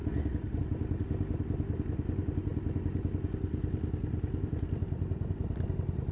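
Sport motorcycle engine idling at a standstill, with a steady, fast exhaust beat.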